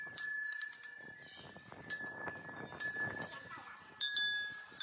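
Hanging brass temple bells struck by hand about five times, each strike ringing on until the next.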